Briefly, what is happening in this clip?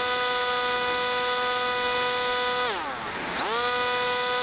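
The electric motor and propeller of an FPV model wing, heard from its onboard camera, whining at a steady high pitch.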